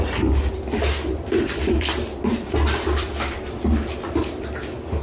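A puppy making short play grunts and whines, repeated about every half second, while it mouths and tosses a plush toy.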